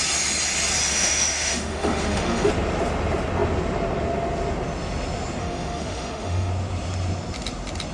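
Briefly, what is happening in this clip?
Great Western Railway High Speed Train rolling slowly past.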